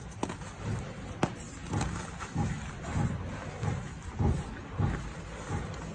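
Hands crushing and squeezing chunks of reformed gym chalk into powder: soft, muffled crunching thuds about every half second to second, with a couple of sharp cracks in the first second and a half. A steady low background noise runs underneath.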